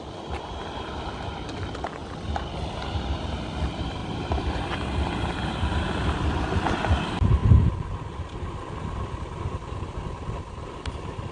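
Jeep Wrangler JL with the 3.0 EcoDiesel V6 driving slowly along a gravel dirt track, its engine a low rumble under gusts of wind buffeting the microphone. The sound changes abruptly about two-thirds through, becoming quieter with a thin steady high tone over the vehicle noise.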